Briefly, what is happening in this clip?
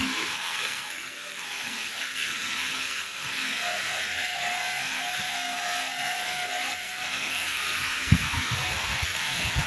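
A steady hiss throughout.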